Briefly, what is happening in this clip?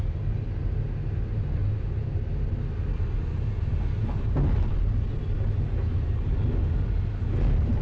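Excavator's diesel engine running hard, heard from inside the cab as a loud, steady low drone, with a faint high whine that rises and fades now and then. Several knocks and clunks come through as the bucket works rocky fill.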